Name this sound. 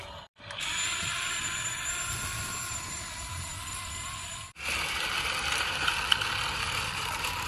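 toy motor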